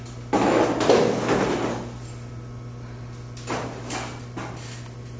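Metal folding chair scraping and sliding across the stage floor for about a second and a half, then a few smaller scuffs and knocks near the middle as it is sat on, over a steady low hum.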